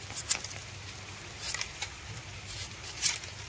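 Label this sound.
knife cutting fruit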